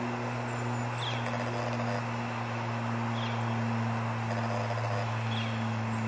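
A steady low mechanical hum, with a bird giving a short, high, falling chirp about every two seconds, three times.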